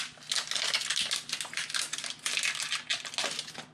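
Pokémon TCG booster pack foil wrapper crinkling in the hands, in a run of short crackly rustles.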